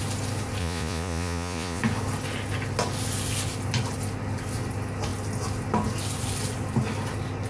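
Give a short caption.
Wooden spatula stirring pork belly into coconut milk in a wok, knocking against the pan now and then.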